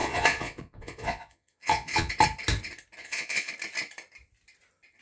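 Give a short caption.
Steel lid of a stovetop pressure cooker being unlocked and lifted off the pot, with repeated metal clanks and scrapes.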